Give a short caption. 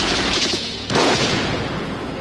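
Sustained rapid gunfire from automatic weapons, as in a film's action soundtrack.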